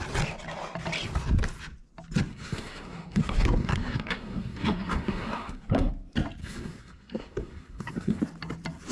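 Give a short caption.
Cardboard box being opened by hand: flaps and tab pulled, cardboard scraping and rustling, with several thumps as the box is handled.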